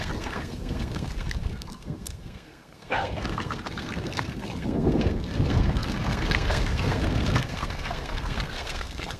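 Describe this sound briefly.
Shallow seawater sloshing and swishing around a person wading in waders, in repeated surges, with wind buffeting the microphone as a low rumble.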